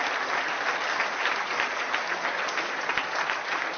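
Large crowd applauding: many hands clapping at once in a dense, steady wash.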